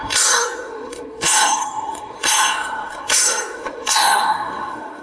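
Revolver firing five shots about a second apart at steel plate targets, each shot followed by the ringing clang of a hit steel plate that slowly fades.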